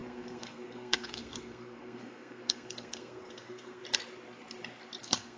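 Small clicks and ticks of a screwdriver and fingers on a plastic Trackmaster toy engine as a screw on its underside is worked, with about four sharper clicks spaced a second or more apart.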